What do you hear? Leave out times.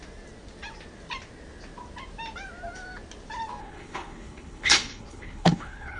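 Kittens meowing repeatedly at feeding time.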